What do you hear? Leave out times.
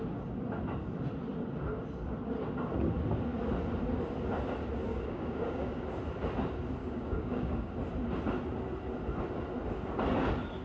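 Electric commuter train running along the line.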